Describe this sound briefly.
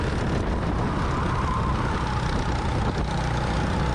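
Rental go-kart driving at racing pace, heard from the driver's seat: a steady heavy rumble with a whine whose pitch rises and falls several times as the kart speeds up and slows.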